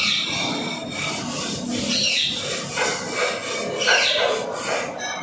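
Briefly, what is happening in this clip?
Rose-ringed parakeets calling.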